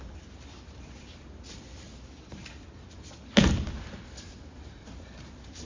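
One heavy thud about three seconds in: an aikido partner's body hitting the tatami mat as he is brought down face-first. Faint light taps and shuffles on the mat come before and after it.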